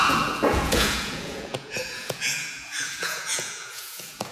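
Judoka grappling and falling on a padded judo mat: a loud burst at the very start, then a heavy thud of a body hitting the mat within the first second, followed by scuffling and a few sharp taps on the mat.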